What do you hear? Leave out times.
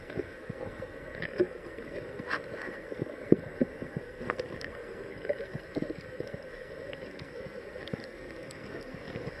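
Water noise picked up by an underwater camera.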